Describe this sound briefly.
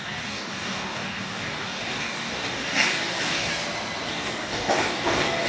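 An Athens tram rolling past close by on its tracks, with a few sharp clicks from the wheels and rails. As it goes by.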